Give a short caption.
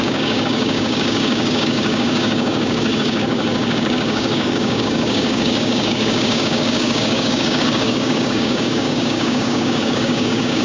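The EMD V16 567B two-stroke, Roots-blown diesel engine of GM-class locomotive GM27 running under power with a loud, steady, even drone as the locomotive moves along the line.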